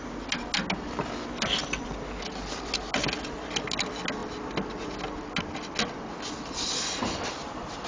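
Irregular sharp clicks and knocks from hands handling a wooden mantel clock case, with a short rustling hiss about seven seconds in.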